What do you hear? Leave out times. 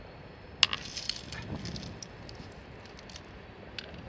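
Fiskars loppers' blades closing through a piece of board, splitting it for kindling.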